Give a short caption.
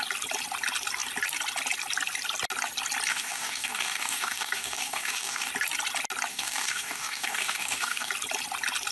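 A thin stream of water trickling over carved stone and splashing into a small rock pool, running steadily.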